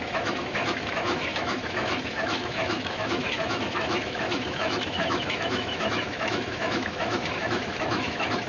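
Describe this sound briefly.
Old 18 HP stationary diesel engine running steadily, a fast, even mechanical clatter with no change in pace.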